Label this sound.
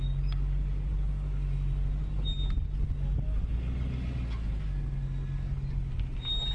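SUV engine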